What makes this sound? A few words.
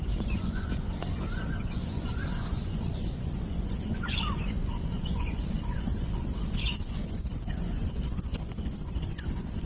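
insects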